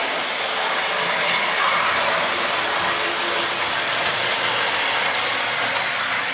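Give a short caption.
Model trains running on the layout's track.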